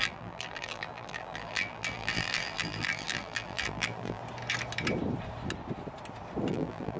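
Plastic wing nuts being fitted by hand onto the metal U-bolts of a roof-mounted bike rack: a run of light, irregular clicks and taps from the hardware being handled.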